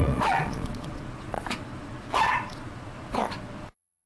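Shih tzu giving three short, loud barks, spaced a second or so apart, with a couple of faint yips between the first two; the sound cuts off abruptly near the end.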